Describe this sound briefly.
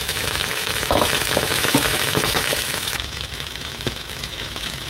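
Shrimp, cherry tomatoes and chives hitting hot olive oil in a nonstick frying pan: a sudden crackling sizzle with many pops.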